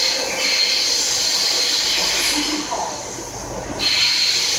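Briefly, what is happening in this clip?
Cabin noise of an SMRT C751B metro train running through a tunnel.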